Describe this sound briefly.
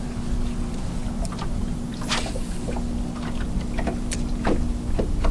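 Water lapping and slapping against the hull of a small fishing boat, with many light knocks and clicks scattered through it over a steady low hum.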